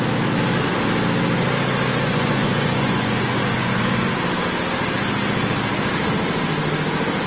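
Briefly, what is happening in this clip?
A homemade go-kart's small engine running steadily.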